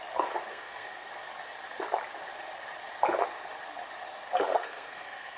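A person gulping a drink from a glass: four faint swallows, about one every second and a half, over near silence.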